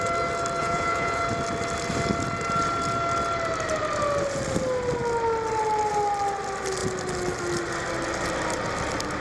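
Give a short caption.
Mechanical outdoor warning siren holding a steady wail.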